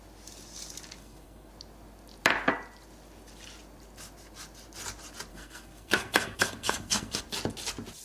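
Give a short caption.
Chef's knife chopping on an end-grain wooden cutting board, slicing a peeled cucumber and green chili peppers.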